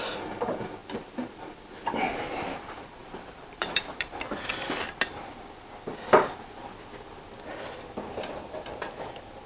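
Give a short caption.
Irregular knocks, clicks and clinks of wood and metal being handled as a solid oak tabletop is shifted into place on its frame, measured and clamped.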